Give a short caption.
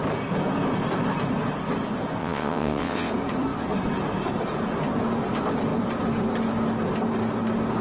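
Volk's Electric Railway car running along its track, heard from the open driving platform.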